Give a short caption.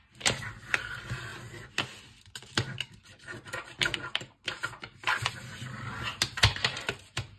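A pencil pressed hard and rubbed along the fold of a folded paper plate to crease it: scraping strokes of the pencil over the paper, with irregular clicks and taps.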